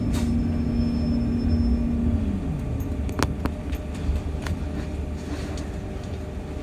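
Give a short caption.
Inside a Wrightbus New Routemaster hybrid bus.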